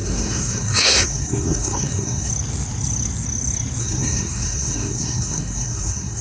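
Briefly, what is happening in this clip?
Night insects, crickets, trilling steadily in a high, evenly pulsing band over a low rumble.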